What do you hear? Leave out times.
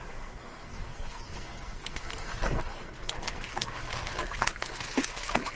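A hooked trout splashing again and again at the surface of a shallow creek as it is played in toward the bank.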